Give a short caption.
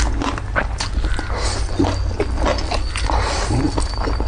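Close-miked eating of spicy black bean noodles: wet chewing and lip smacks in quick irregular clicks.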